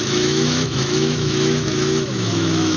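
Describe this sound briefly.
Pickup truck's engine revving again and again.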